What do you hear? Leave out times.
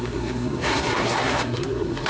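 Bagged microwave popcorn popping now and then in a running Contoure convection microwave over a steady hum.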